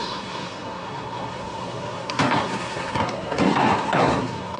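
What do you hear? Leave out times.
Heavy truck's diesel engine running steadily at low speed as it manoeuvres a long trailer.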